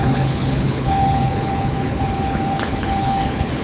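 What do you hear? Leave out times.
Steady outdoor city background noise: a low, even rumble like distant traffic, with a faint thin tone that comes and goes.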